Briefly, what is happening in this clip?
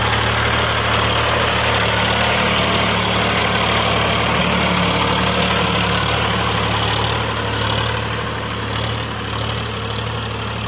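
VST Shakti 9045 DI tractor's diesel engine running steadily under load as it pulls a five-tyne cultivator through the soil.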